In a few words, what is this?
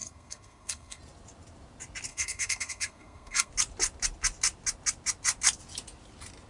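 hobby blade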